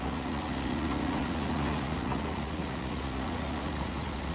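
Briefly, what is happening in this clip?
Heavy diesel engines of a Komatsu PC450LC hydraulic excavator and a loaded-by dump truck running steadily.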